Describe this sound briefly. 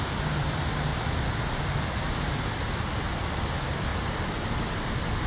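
Steady rush of floodwater from a river that has overflowed into a parking lot, an even noise with a low rumble underneath.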